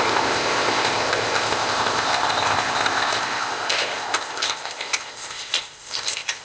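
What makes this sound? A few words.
lathe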